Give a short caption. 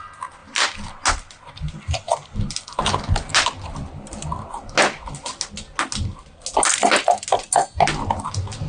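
Knife cutting and coring fresh bell peppers: irregular crisp crunches and snaps of the pepper flesh, with clicks and light clanks of the knife and peppers against stainless steel bowls, including a couple of brief metallic rings.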